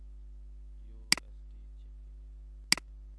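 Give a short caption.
Computer mouse clicking.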